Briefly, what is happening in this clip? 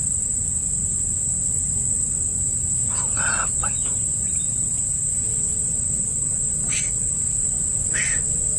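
Steady, high-pitched drone of insects in the trees.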